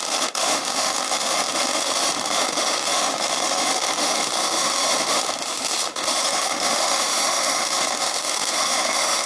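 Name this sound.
angle grinder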